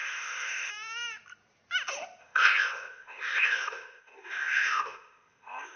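Newborn baby crying: one long cry, then several shorter cries with brief breaks between them. He was startled into crying by a pressure cooker's whistle.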